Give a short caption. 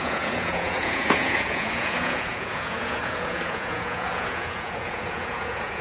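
GI Joe toy electric train running around its track: a steady whirring motor with wheel rattle, getting louder a few times as it passes close by.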